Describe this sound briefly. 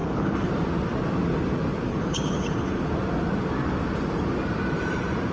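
Steady low rumble of shopping-mall background ambience.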